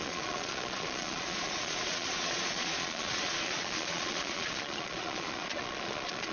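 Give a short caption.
Yakisoba noodles and vegetables frying in two pans, with a steady hum throughout and scattered sharp clicks of chopsticks and a spatula against the pans.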